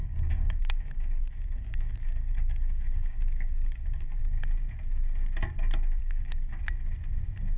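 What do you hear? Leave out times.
A 2015 Jeep Wrangler's 3.6-litre V6 running at low speed through standing water on a trail: a steady low rumble that swells now and then. Frequent sharp ticks of water drops and spray hit the camera housing.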